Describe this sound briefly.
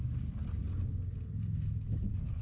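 RC rock crawler's 550 Axe motor and geared drivetrain whining at crawling speed, the pitch shifting as the throttle is worked, with a few short scrapes of tires on rock.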